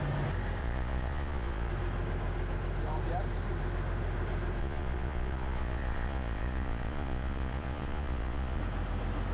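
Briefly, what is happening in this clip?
The 15.8-litre V6 diesel of a BMP-based armoured recovery vehicle catching on the starter and running, cold, with the throttle partly open.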